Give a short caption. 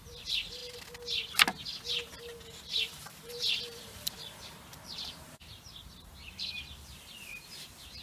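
Small birds chirping over and over, with a low, evenly pulsing series of notes underneath for long stretches and a light low rumble.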